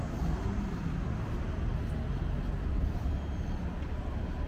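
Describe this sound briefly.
City street traffic: a steady low rumble of passing cars and larger vehicles.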